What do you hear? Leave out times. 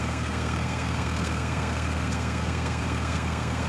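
Farmtrac 60 tractor's diesel engine running steadily under way.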